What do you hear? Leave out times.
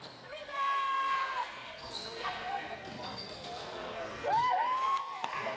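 Live basketball game in a reverberant gym: sneakers squeaking in short chirps on the hardwood floor, the ball bouncing, and players and spectators calling out.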